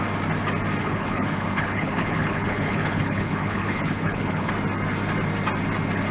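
Tractor engine running at a steady pitch as it pulls a disc harrow through loose dirt.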